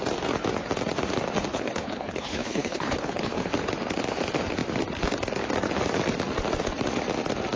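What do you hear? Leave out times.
Many fireworks and firecrackers going off at once: a dense, unbroken crackle of pops and bangs.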